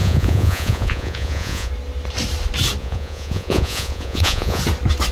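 Handling noise: scattered light clicks, knocks and rustles as things are moved about the chair, over a faint steady hum.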